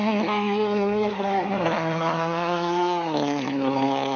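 Race car engine running hard at high revs, one steady engine note that drops in pitch a little over three seconds in.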